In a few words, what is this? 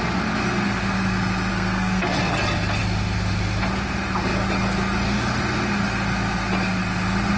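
backhoe engine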